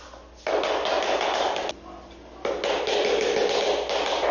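A large-format 60x120 cm floor tile being tapped rapidly as it is bedded into the notched adhesive, in two bursts: one from just under a second in, and a second starting about two and a half seconds in and running on.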